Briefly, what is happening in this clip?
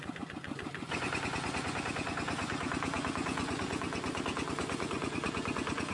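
A small engine running steadily with a fast, even chug, the sound of a power tiller at work.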